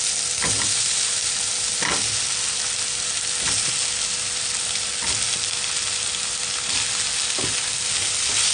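Soaked soya chunks sizzling in hot oil and spice paste in a nonstick pan as they are tipped in and pushed around with a wooden spatula, a steady frying hiss with a few soft knocks as the chunks land and the spatula moves.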